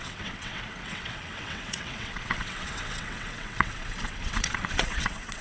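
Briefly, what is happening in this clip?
Mountain bike rolling fast down a dirt and rock trail: the tyres crunch over the loose surface, and the bike clatters with many short knocks over bumps and rocks. Wind buffets the camera's microphone throughout as a low rumble.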